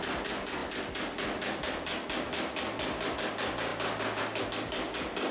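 A stubby ball peen hammer rapidly beating a tacked-on sheet-metal band down against a truck's body panel, in an even run of several blows a second. The blows close the gaps where the band isn't touching, ready for stitch welding.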